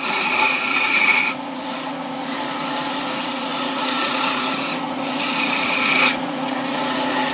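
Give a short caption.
Wood lathe turning a wooden workpiece while a hand-held turning tool cuts it, a continuous rough scraping of the cut over a steady hum.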